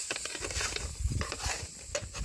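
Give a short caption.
Irregular clinks, knocks and scraping of pots, utensils or tools being handled, in short separate strikes with quiet gaps between them.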